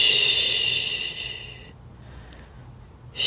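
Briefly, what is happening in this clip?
A woman shushing.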